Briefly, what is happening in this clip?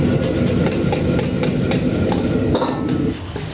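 Stir-frying in a wok.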